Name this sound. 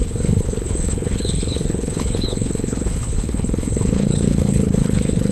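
insect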